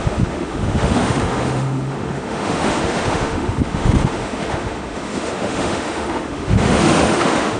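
Gusty wind buffeting the microphone, swelling near the start, about six and a half seconds in and again near the end.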